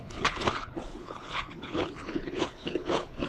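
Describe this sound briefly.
Close-up crunching and chewing of fluffy, dry shaved ice, bite after bite.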